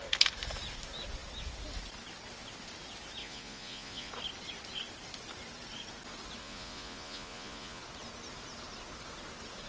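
Small birds chirping in short, quick falling notes over a steady outdoor hiss, with a few sharp knocks at the very start.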